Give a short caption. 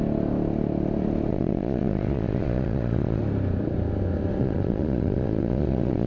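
Honda CBR150R's single-cylinder engine running steadily while the bike is ridden along at speed, with road noise.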